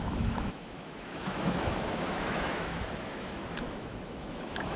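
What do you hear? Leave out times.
Small waves washing onto a shell-covered shore.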